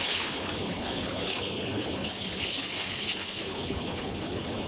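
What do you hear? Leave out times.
Assembly-line workshop noise in a three-wheeler motorcycle factory.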